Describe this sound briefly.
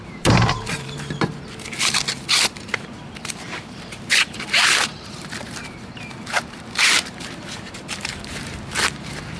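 Sweet corn being prepared by hand: a cleaver knocking through cobs and husks onto a wooden chopping board, cobs set down in a metal bowl, and husks stripped off. It is heard as scattered sharp knocks and thunks.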